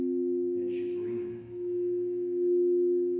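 Crystal singing bowls played with mallets, two bowls sounding steady, pure ringing tones together. About halfway, the lower tone drops away and the higher one carries on, louder.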